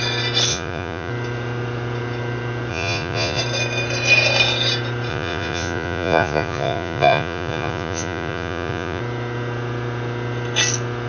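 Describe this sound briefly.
Hand deburring tool scraping along the edge of an aluminium engine case in a few short strokes, taking a sharp corner off, with several sharp clicks and taps as the tool and part are handled. A steady low hum runs underneath.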